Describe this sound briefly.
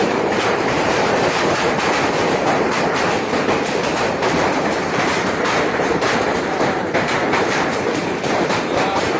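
Heavy hail pelting down: a dense, unbroken rattle of countless hailstones hitting a sheet roof and the ground.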